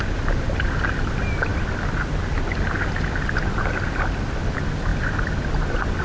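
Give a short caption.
Inflatable kayak being paddled: faint, continuous splashing and dripping from the paddle blades in the water, swelling and easing with the strokes, over a low, steady rumble.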